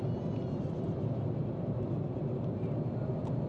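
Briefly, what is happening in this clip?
Steady rushing cabin noise of an Airbus A330-300 airliner in cruise.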